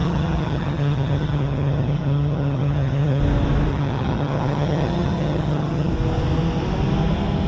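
Chainsaws running in the background, a steady overlapping engine drone whose pitch holds and shifts as the saws are throttled.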